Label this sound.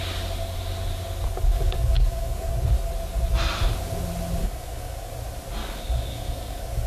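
dog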